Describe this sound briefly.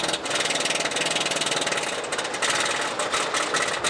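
Roller coaster chain lift carrying the train up the lift hill: a steady mechanical clatter of the chain with rapid, even clicking from the anti-rollback ratchet.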